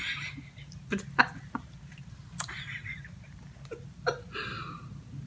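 A person drinking from a plastic cup: several short, separate swallowing gulps and mouth clicks, after a short breathy exhale at the start.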